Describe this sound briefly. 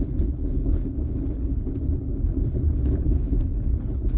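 Steady low rumble of a vehicle driving on a gravel road, heard inside the cabin: engine and tyres on loose gravel, with a couple of brief louder spells of noise.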